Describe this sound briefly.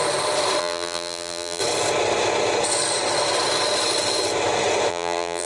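Homemade wood lathe running, driven by an electric motor through a belt, while a hand-held turning tool cuts a small spinning wooden piece: a steady scraping rasp of the cut over a faint steady hum of the machine.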